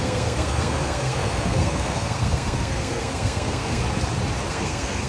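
Steady rain hiss on a wet street, with a low rumble underneath.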